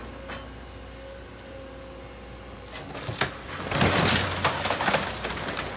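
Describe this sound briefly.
Building demolition.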